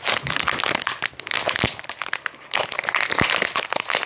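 Mail packaging crinkling and crackling in the hands as a cassette tape is worked out of it: a run of quick crackles with a quieter stretch a little past the middle and a couple of sharper clicks.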